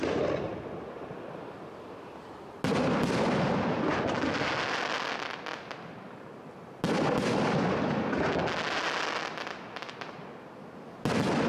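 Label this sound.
fireworks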